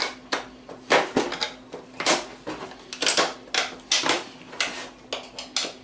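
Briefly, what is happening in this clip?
Steel ammunition spam can being cut open with its supplied lever-type opener.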